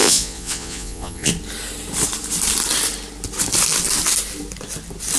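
Plastic shrink-wrap film being slit with a small blade along the edge of a cardboard box, then pulled loose: crinkling and scratching with a few sharp clicks.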